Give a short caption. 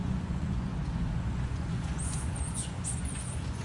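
Short, high-pitched squeaks and chirps, scattered through, over a steady low rumble.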